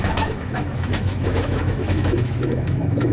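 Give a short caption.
Domestic pigeons cooing over and over.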